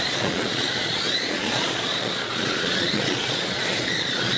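Several slot cars running on a Carrera plastic track, their small electric motors whining steadily, the pitch rising and falling through the lap.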